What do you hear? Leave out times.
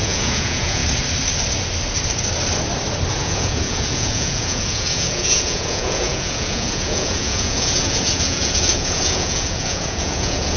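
Freight cars of a long CSX train rolling past close by.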